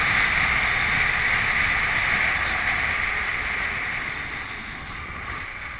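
Skis hissing and scraping over packed snow with wind rushing past, a steady hiss that fades over the last few seconds as the skier slows down. A short click near the end.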